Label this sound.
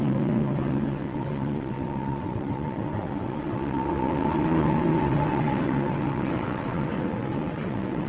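background rumble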